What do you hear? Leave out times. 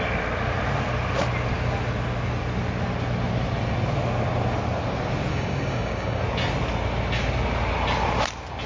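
A golf club striking a ball off the tee.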